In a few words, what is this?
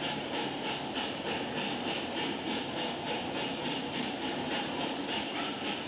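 steam locomotive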